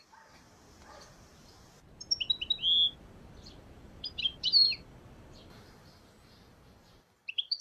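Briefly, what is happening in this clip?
European goldfinches twittering: short bursts of high, quick chirps separated by pauses.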